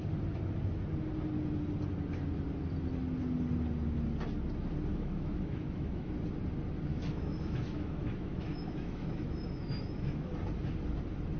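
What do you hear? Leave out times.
Scania Citywide city bus heard from inside.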